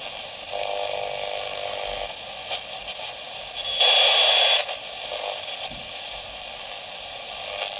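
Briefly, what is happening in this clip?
Small multiband shortwave radio (a Kchibo KK-9813 clone) giving steady static and hiss from its speaker while being tuned across the 16-metre shortwave band.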